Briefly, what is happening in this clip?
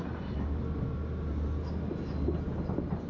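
Volvo EC220DL excavator's diesel engine running steadily under load, with a steady hydraulic whine over it and scattered clatters and scrapes as the stump rake drags through soil and roots.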